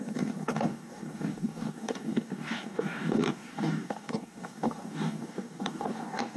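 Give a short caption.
Irregular small metallic clicks and taps with fabric rustling: bolts, washers and sleeves handled and fitted by hand under the car's carpet.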